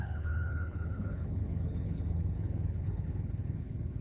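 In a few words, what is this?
rooster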